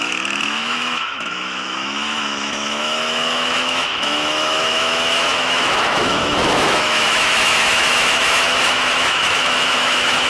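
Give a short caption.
Motocross bike engine heard from the rider's onboard camera, loud.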